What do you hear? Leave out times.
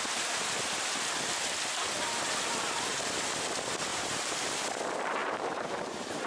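Wind buffeting the microphone of a camera on a boat underway, over a steady rush of water past the hull.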